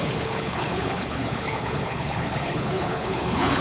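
Steady loud mechanical background noise, with a short rushing hiss near the end.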